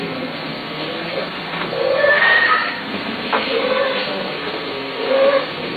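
Long-haired cat meowing repeatedly: a run of short meows, about four of them clear.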